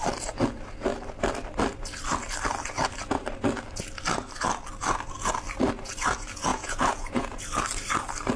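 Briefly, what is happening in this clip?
Ice being bitten and chewed: a dense, continuous run of sharp crunches and crackles as hard ice cubes and crushed ice are broken up between the teeth.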